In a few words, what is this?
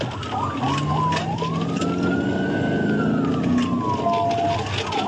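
police siren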